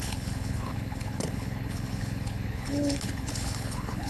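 A steady low hum under two sharp clicks of sapodilla stems snapping as fruit is picked by hand, one about one and a half seconds in and one about three seconds in.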